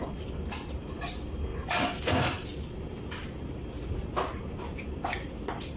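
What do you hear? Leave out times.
Scattered clinks and knocks of plates, utensils and crab shells being handled while eating.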